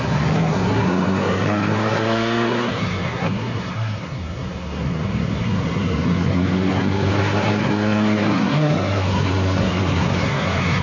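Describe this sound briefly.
Beck 356 Speedster replica's 1915 cc air-cooled flat-four with dual Weber downdraft carburettors and dual exhaust, driving and accelerating. The engine note rises and falls several times as it pulls through the gears and passes by.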